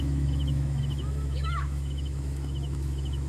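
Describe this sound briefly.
Players calling out in short shouts across the pitch over a steady low hum.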